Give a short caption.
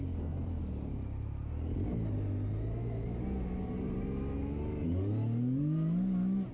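Yamaha YXZ1000R side-by-side's three-cylinder engine, running at low revs.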